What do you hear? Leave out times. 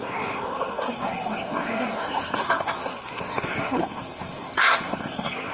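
A mixed backyard flock of hens (White Rocks, Barred Rocks, Australorps) clucking on and off, many small calls overlapping.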